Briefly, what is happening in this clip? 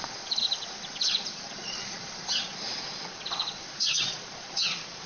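Small birds chirping faintly.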